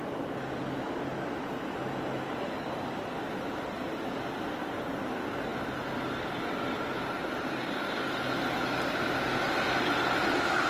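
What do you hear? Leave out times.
JR Freight EF66 electric locomotive approaching and running through at speed.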